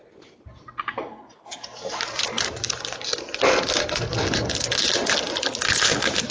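Foil wrapper of a trading-card pack being torn open and crinkled by hand: a dense crackle that starts about one and a half seconds in and grows louder toward the end, after a few faint clicks.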